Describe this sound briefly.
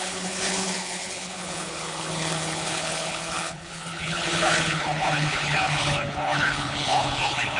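A pack of four-cylinder Dash Series stock cars racing on an oval, several engines running at once, their notes rising and falling as the cars pass.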